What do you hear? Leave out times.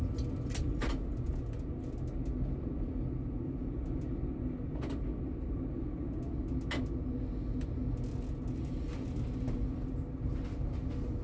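Helsinki tram running along its line, a steady low rumble of wheels on rail and drive with occasional sharp clicks.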